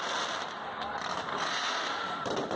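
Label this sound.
fireworks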